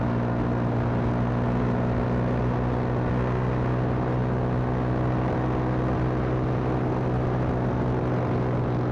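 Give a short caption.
Motorcycle engine running steadily at cruising speed, heard on board the moving bike.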